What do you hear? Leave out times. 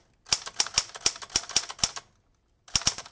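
Typewriter keys clacking in quick bursts of strokes with short pauses between them.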